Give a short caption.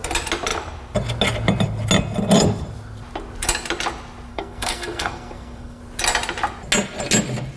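Irregular metallic clinks and knocks from a Honda K-series engine and transmission being lowered on a hydraulic shop engine hoist and guided by hand into the engine bay, over a low steady hum.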